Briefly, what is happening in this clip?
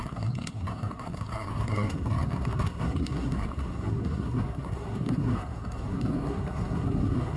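Wind buffeting and road rumble on a handlebar-mounted GoPro camera as a bicycle rides over city streets.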